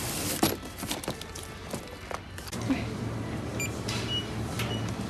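Clicks and rustles of cardboard boxes being handled, then a self-checkout's handheld barcode scanner beeping over a low hum: two short faint beeps about halfway through and a louder, longer beep right at the end.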